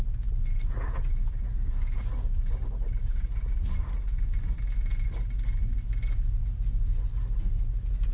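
Shopping cart rolling along a store floor: a steady low rumble with scattered light rattles and clicks from the cart.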